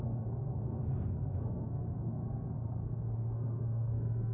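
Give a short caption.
Car engine and road noise droning inside the cabin while driving at speed.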